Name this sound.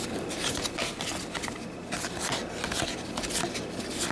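trading cards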